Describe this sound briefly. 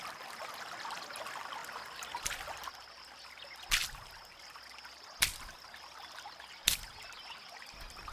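Nature ambience with a steady high insect trill throughout.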